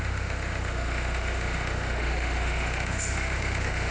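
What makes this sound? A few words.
tractor engine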